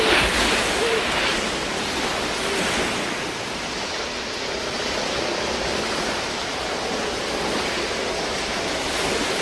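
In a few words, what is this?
ocean surf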